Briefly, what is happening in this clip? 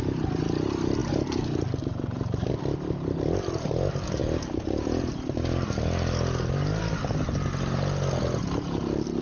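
Trials motorcycle engine revving, its pitch rising and falling again and again as it is ridden.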